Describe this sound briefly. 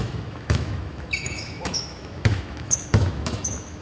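A basketball bouncing irregularly on a hardwood gym floor as players dribble and pass. Short high-pitched squeaks of basketball shoes on the court come in between the bounces.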